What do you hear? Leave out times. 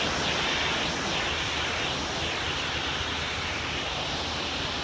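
Pressure washer spray jet hissing as it blasts exposed-aggregate concrete, with a steady low hum underneath.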